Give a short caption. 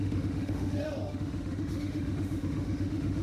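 V-twin motorcycle engine idling steadily, with people talking over it.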